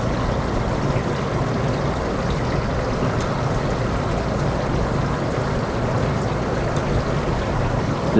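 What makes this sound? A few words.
hex key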